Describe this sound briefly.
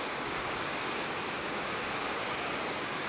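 Heavy rain pouring down in a windstorm.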